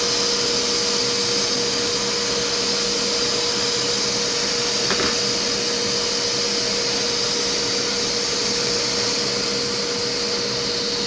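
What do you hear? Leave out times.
Hakko FR-810B hot air rework handpiece blowing steadily with its nozzle off, at 390 °C and airflow setting 6, while a chip is desoldered from a laptop mainboard.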